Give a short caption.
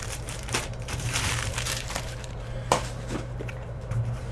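Crinkling and tearing of a trading-card pack's wrapper and cardboard as a Super Break pack is torn open by hand, in irregular rustles.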